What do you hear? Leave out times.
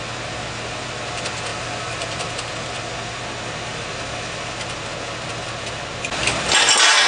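Steady hum of workshop machinery with light metal clinks and knocks as a bearing splitter and transmission shaft are handled and set up on a shop press.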